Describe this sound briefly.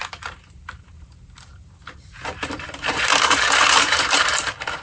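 LECA expanded clay pebbles clattering and rattling as they are poured from one thin plastic pot into another around a plant's roots.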